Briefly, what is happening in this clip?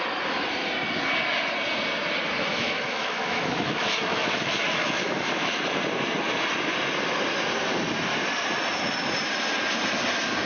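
A CRJ-700 regional jet's two turbofan engines, growing steadily louder as the jet comes closer.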